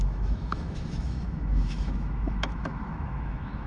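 Handling noise of gear being moved around in a car's back seat: a low rumble with a few light clicks.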